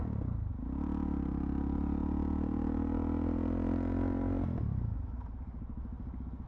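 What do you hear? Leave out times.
Suzuki DR-Z400SM's single-cylinder four-stroke engine pulling hard under throttle.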